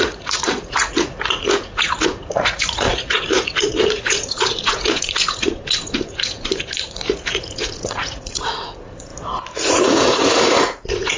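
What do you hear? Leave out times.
Close-miked eating.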